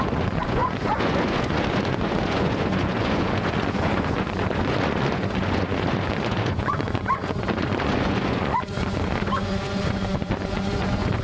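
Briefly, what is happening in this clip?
DJI Phantom 1 quadcopter's motors and propellers running steadily, heard from its own onboard camera, with rushing propeller wash and wind on the microphone.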